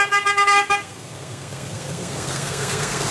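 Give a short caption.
An off-road vehicle's engine running and growing louder as it comes closer.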